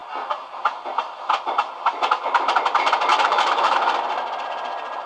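Class 20 diesel cold start played by a model locomotive's DCC sound decoder through its small speaker: the engine turns over with separate knocks that quicken over about two seconds and run together as it catches, then settles into a steady fast beat.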